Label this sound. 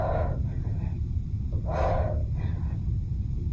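breathing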